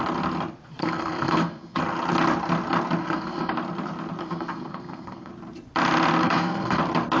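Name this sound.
spring doorstop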